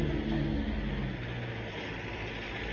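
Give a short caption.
Street traffic.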